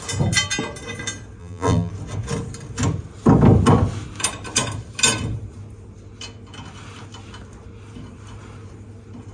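Hand ratchet wrench clicking, along with knocks and clanks of steel parts being handled; the louder knocks come in the first half, and a quick run of ratchet clicks starts near the end.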